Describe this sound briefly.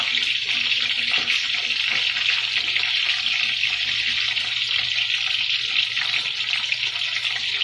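Eggs frying in hot oil in a pan, set in rings of bitter melon: a steady, even sizzle, with a faint low hum underneath.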